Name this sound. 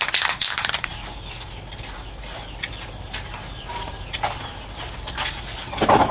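spray can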